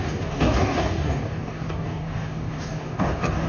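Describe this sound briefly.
Natural-gas Mack garbage truck with a Labrie automated side-loader arm running at the curb.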